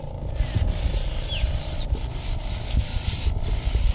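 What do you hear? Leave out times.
Knapsack sprayer spraying: a steady hum with a hiss from the nozzle that stops briefly a few times, over low handling rumble and occasional knocks.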